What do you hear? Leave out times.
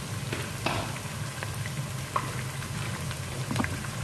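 Sliced onions and whole spices frying in oil in a pot on high flame: a steady sizzle, broken by a few sharp clicks.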